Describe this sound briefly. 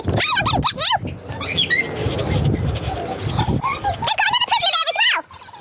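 Shrill screams that bend up and down in pitch, in two bouts.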